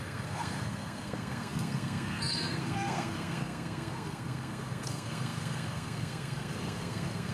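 A steady low motor rumble, like nearby traffic, with a single short high chirp about two and a half seconds in.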